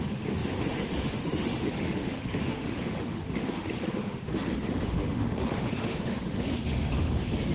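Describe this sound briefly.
Freight wagons carrying tank containers rolling past close by: a steady rumble of steel wheels on the rails.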